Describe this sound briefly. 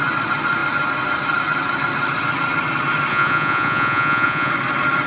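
Metal lathe boring out the inlet of a BMW N54 turbocharger compressor housing, the boring bar's cut giving a steady high-pitched squeal over the running lathe.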